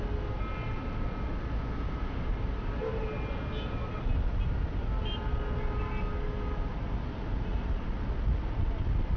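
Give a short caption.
City street traffic: a steady rumble of passing vehicles, with short car-horn toots here and there.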